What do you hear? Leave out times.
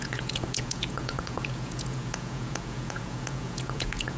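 Close-miked ASMR mouth sounds on a lavalier microphone.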